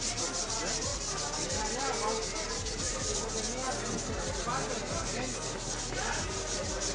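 Abrasive cloth (metal sandpaper) rubbed by hand over sheet metal in quick, even back-and-forth strokes, a steady scratchy sanding sound: the cut of the abrasive biting into the metal.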